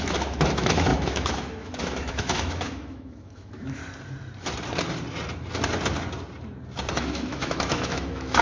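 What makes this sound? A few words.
pigeon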